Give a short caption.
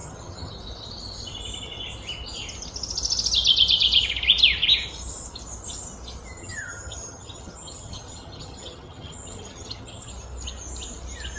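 Birds singing outdoors.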